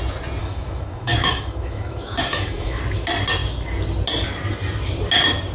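A metal utensil clinking against cookware, about seven sharp clinks at uneven intervals, some in quick pairs.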